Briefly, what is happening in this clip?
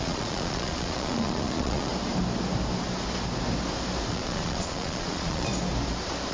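Loud, steady din of fish-processing machinery on a trawler's factory deck: conveyors and an automatic packing machine for frozen fish blocks running, with a low hum underneath. The noise dips briefly a couple of times.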